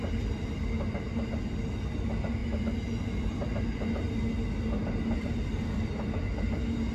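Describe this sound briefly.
Empty coal wagons of a freight train rolling past close by: a steady rumble with rapid clicking from the wheels, over a few steady whining tones.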